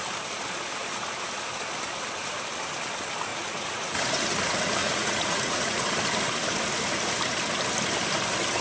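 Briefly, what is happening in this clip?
Spring water running and splashing over rocks in a small mountain stream, a steady rush that jumps louder and softer a few times as the shots change.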